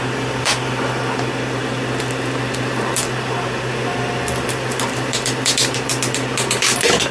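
Sharp plastic clicks and taps as a freshly 3D-printed part is worked loose from the printer's build-surface sheet: two single clicks at first, then a quick irregular run of clicks in the last few seconds, over a steady low hum.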